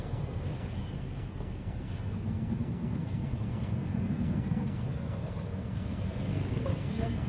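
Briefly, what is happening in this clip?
Steady road traffic with a low rumble, swelling and easing as cars go past.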